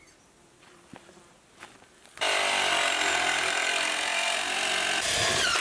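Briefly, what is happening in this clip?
Metal roofing panels clattering and knocking as they are handled.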